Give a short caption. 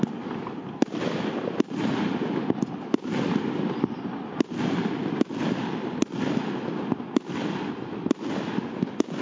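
Piromax Titanium Salute 25-shot, 25 mm calibre firework battery firing its salutes.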